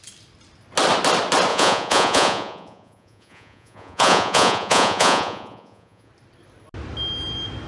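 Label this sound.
gunshot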